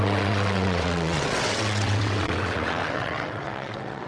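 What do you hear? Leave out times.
Yak-3 fighter's V12 piston engine and propeller passing close at speed.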